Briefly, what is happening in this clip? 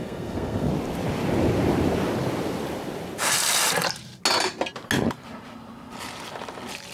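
Small kitchen sounds of making a cup of instant coffee: a faint low background rush.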